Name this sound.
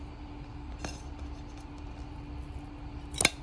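scissors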